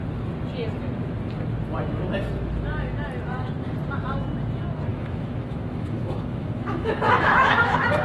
Soundscapes > Urban
Cardiff - 12 - Womanby St 02
cardiff, citycentre